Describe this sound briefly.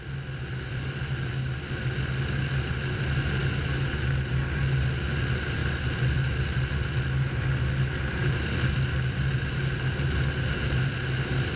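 Light aircraft's engine and propeller droning steadily on final approach, with air rushing past, heard from the wing.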